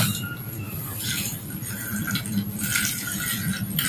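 Water poured from a plastic jug into the narrow neck of a plastic bottle, a faint uneven trickle and gurgle.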